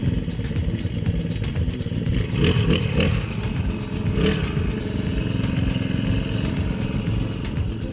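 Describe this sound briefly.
Steady low drone of a vehicle's engine and road noise, heard from inside the cab, with a few snatches of a man's voice.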